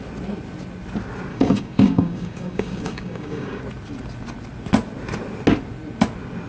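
Cards from a Magic: The Gathering booster pack being handled in the hands, giving a few soft clicks and snaps of card stock against card stock. There are three about a third of the way in and three more later on.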